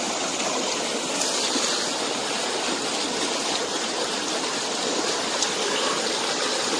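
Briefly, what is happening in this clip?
Small waterfall cascading over rocks into a stream: a steady rush of water.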